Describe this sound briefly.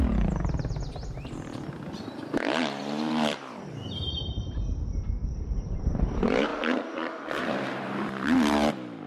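A motocross dirt bike engine revving hard, its pitch climbing and falling again and again as the throttle is opened and shut.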